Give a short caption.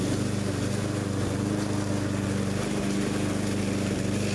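Troy-Bilt TB360 walk-behind lawn mower engine running steadily under load as it mulches and bags thick dry leaves, its pitch wavering slightly.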